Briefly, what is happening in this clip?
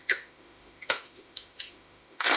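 Plastic clicking and cracking as a walkie-talkie's housing is pried apart and its circuit board worked loose by hand.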